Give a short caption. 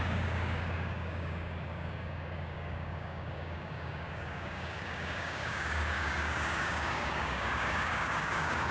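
Jet engines of an Airbus A320 running as it rolls out along the runway after landing. A steady noise swells and fades in slow waves.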